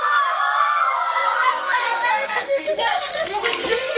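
A group of children exclaiming and chattering over one another in excitement, many high voices overlapping with no single clear speaker.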